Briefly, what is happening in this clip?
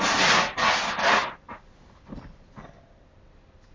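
Irregular knocks, clicks and rustling.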